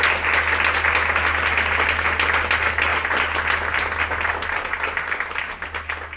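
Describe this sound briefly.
Audience applauding. It starts suddenly, holds steady.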